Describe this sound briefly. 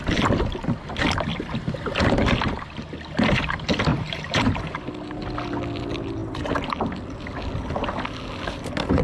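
Kayak on open water.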